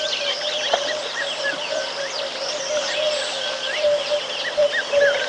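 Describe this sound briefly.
Outdoor bird chorus: many birds calling at once with overlapping short chirps and whistles, over a steady hum.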